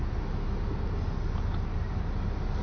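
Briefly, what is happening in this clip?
Semi-truck diesel engine running steadily at low speed, a low rumble, while the tractor-trailer is slowly maneuvered into a loading dock.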